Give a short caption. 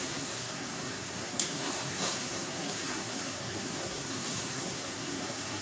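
Metal spatula stirring and scraping partly cooked rice in a steel wok, over a steady rushing noise.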